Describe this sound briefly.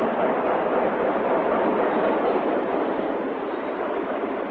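Steady din of a car-body assembly line, with machinery clatter and hand-held power tools and welding guns at work.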